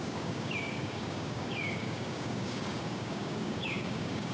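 Steady outdoor background noise with four short, high chirping animal calls, each falling in pitch. The calls come about half a second in, again a second later, then twice near the end.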